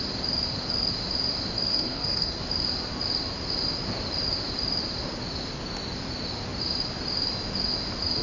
Soundscapes > Nature
Evening countryside atmosphere with crickets. Field recording on the island of Ikaria, Greece.